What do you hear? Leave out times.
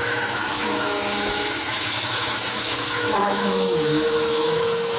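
Upright vacuum cleaner running steadily, its motor giving a constant high whine over a hum.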